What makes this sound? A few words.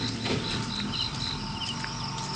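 insects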